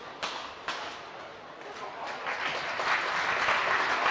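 Two sharp smacks of a badminton racket striking the shuttlecock, about half a second apart. Then crowd applause swells up from about two seconds in and keeps growing as the rally ends.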